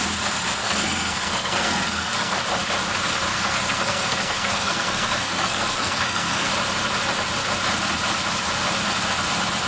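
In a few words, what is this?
motorcycle engine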